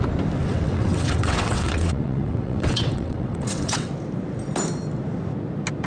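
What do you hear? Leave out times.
Cloth backpack set down with a rustle.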